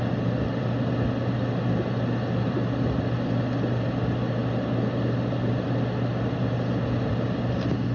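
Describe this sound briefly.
Steady low mechanical hum with a faint hiss and no distinct events: a room's background machine noise.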